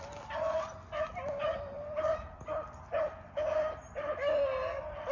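A pack of beagles baying on a rabbit's track: a run of drawn-out, pitched bays one after another as the hounds run the scent.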